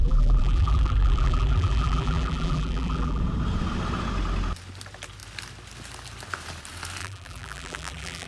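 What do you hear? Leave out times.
7.3-litre diesel V8 of a Ford F-350 running under load in four-wheel-drive low, heard from inside the cab while pulling a log on a line.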